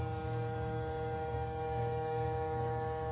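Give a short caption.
6040 CNC router spindle running a 3 mm endmill through 304 stainless steel during adaptive roughing.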